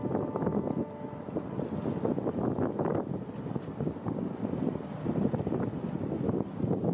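Wind buffeting the microphone over waterfront ambience: a dense, uneven rustling rumble with frequent small crackles.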